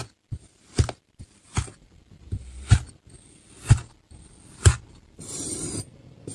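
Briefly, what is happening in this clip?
Kinetic sand being cut and crushed.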